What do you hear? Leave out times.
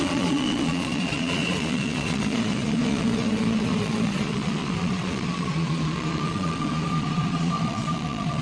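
Alstom NS-93 rubber-tyred metro train pulling into a station and braking, its running noise loud and steady while its traction whine falls slowly in pitch as it slows.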